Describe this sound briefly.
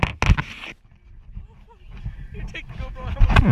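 Indistinct voices.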